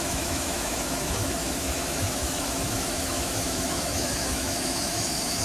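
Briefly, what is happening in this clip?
CNC lathe running a cut behind its closed door: a steady machine hum with coolant spraying inside the enclosure.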